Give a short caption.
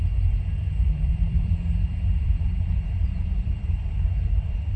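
Steady low rumble heard from inside a parked car, with a faint steady high-pitched whine over it.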